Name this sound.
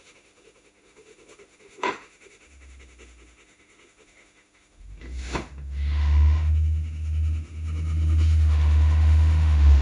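pencil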